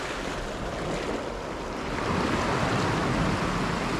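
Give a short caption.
Sea waves washing over a rocky ledge.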